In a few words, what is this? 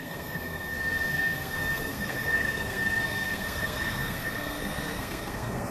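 machine noise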